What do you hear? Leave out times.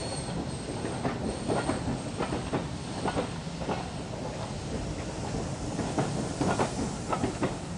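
Railway coach wheels clicking over rail joints as a train runs below.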